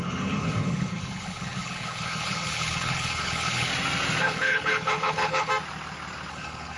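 Dodge Ram 2500 pickup's engine rumbling as the truck pulls up, swelling about a second in. About four and a half seconds in, its horn sounds a rapid string of short toots lasting about a second and a half.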